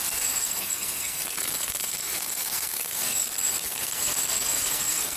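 A CNC-mounted router spinning a flattening bit as it surfaces a rough oak slab: a steady high whine over a hiss of cutting, with small irregular crackles from the cut.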